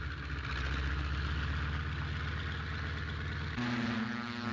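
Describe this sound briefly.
Mustang fighter-bomber's Packard Merlin V12 engine running.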